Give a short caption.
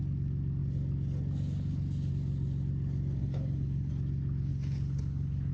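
An engine idling steadily: an even, unchanging low hum.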